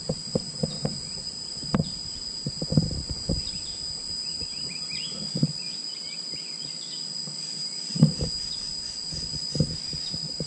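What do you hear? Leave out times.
Insects buzzing in a steady high tone, with low rustles of the rifle being handled.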